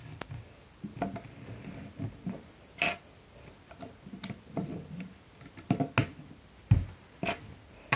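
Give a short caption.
K'nex plastic rods and connectors being handled and snapped together.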